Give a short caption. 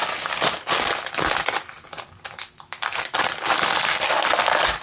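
Plastic bags of long grain rice crinkling as they are handled, in bursts with short pauses.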